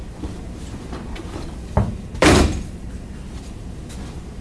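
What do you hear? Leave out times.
A few scattered knocks.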